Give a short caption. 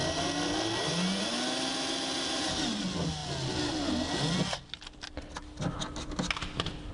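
A small power tool runs in spurts, its motor speeding up and slowing down, amid knocks and handling noise. It is used while cutting a hole in a plastic speaker adapter to pass the wires through.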